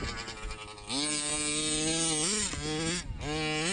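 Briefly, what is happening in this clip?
HPI Baja 1/5-scale RC buggy's two-stroke petrol engine revving up and down in repeated loud bursts, dropping back to a lower, quieter running pitch between them.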